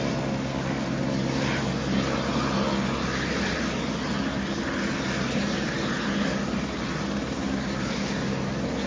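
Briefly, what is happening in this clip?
A medevac helicopter running on the ground ahead of lift-off. Its turbine and main rotor give a steady, loud drone, with the rapid even beat of the rotor blades underneath.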